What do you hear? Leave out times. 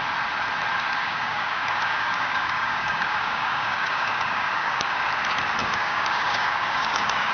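HO scale double-stack well cars rolling along model track: a steady rolling hiss with scattered light clicks and ticks from the wheels on the rails.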